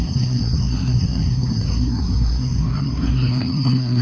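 Crickets chirping in a steady, continuous high chorus, over a low steady hum.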